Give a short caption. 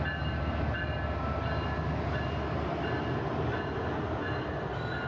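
Pakistan Railways diesel locomotive 9020 and its passenger coaches rolling slowly past the platform as the train arrives.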